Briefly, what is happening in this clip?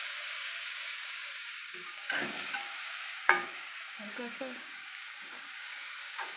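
Paneer cubes sizzling as they fry in hot oil in a kadai, a steady hiss, with a metal spatula scraping and clicking against the pan a few times as the pieces are turned.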